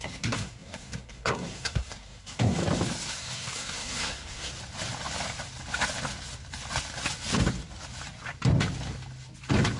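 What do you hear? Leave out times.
Black plastic rubbish bags rustling and crinkling, with irregular knocks and thuds as rubbish is shifted around by hand.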